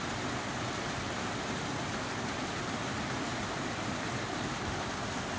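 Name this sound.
waterfall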